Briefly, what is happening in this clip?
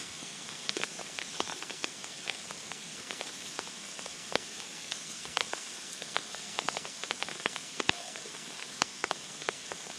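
Steady rushing of a mountain stream, with a few faint crackles from a small kindling campfire.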